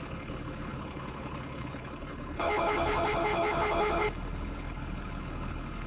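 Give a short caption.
Truck engine running and revving.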